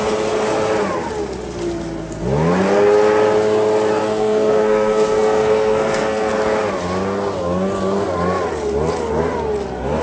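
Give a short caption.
Gas-powered leaf blower engine throttled up and down over and over.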